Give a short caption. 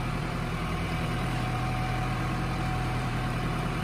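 Mahindra Arjun NOVO 4x4 tractor's diesel engine running steadily.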